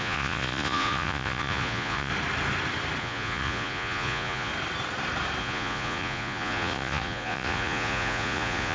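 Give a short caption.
Diesel engine of an Escorts Hydra 14 mobile crane running.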